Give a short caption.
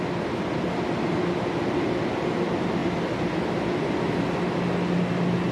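Hyundai Rotem série 2000 electric multiple unit pulling away from the platform.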